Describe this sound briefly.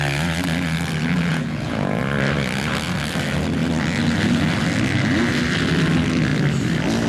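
Motocross dirt-bike engines revving hard and changing pitch up and down through gear changes and corners.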